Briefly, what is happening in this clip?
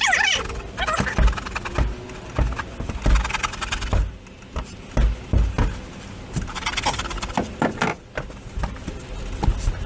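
Scattered, irregular knocks and thumps.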